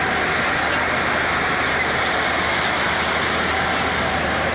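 Heavy vehicle's engine running steadily at a constant speed, a dull hum under an even wash of noise.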